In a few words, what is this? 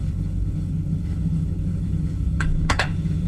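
glassware handling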